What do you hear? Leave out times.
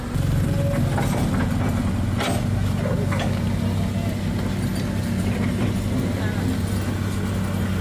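Hydraulic excavator's diesel engine running.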